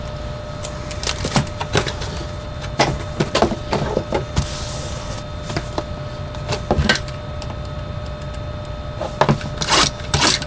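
Clicks, taps and crinkles of trading-card mini boxes and packs being handled, cardboard opened and packs pulled out, in short scattered clusters that are busiest near the end. A faint steady hum runs underneath.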